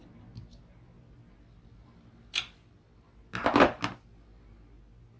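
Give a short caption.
Several separate sharp metal clicks and knocks.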